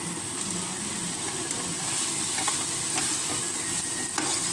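Double beans and soya chunks sizzling in a hot stainless steel pan while a steel spoon stirs them, with a steady frying hiss and a few sharp clicks of the spoon against the pan.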